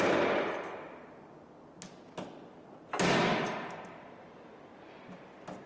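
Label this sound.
car body panel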